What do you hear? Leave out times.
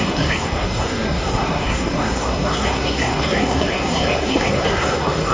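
Ambient insect chorus: a steady high drone over a rapid, even pulsing.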